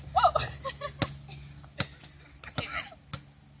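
A basketball bouncing on an outdoor asphalt court: four sharp bounces, unevenly spaced, about a second in, at two seconds and twice near the end.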